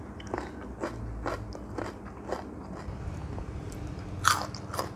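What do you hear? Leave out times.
A person chewing crisp lettuce leaves close to the microphone, with irregular scattered crunches and the tearing of leaves by hand.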